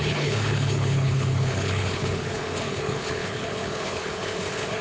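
Reaim 450 W corded electric jigsaw cutting a curve through plywood, its motor and blade running steadily, a little louder for the first couple of seconds. The blade is fairly dull.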